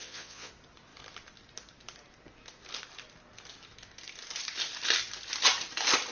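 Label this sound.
plastic wrapping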